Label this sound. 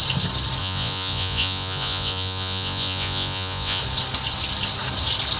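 background noise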